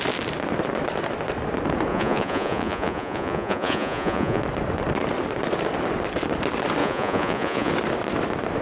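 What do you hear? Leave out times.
Many fireworks and firecrackers going off across a city at once: a dense, unbroken run of bangs and crackles with no pauses.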